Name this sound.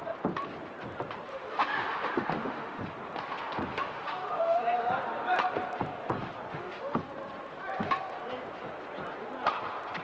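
badminton racket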